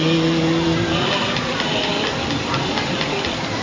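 A voice holds one sung note for about a second. Then a battery-powered toy parrot's small motor whirs and rattles as the toy flaps its wings.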